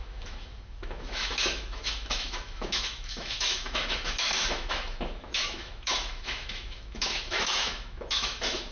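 Fencers' shoes scuffing and slapping on a bare concrete floor as they step and lunge, a dozen or so sharp irregular scrapes.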